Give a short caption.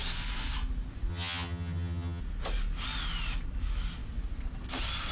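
Makita cordless drill-driver backing screws out of a washing machine's front frame. It runs in about a dozen short bursts, each a whine that climbs to speed, holds briefly and winds down as the trigger is released.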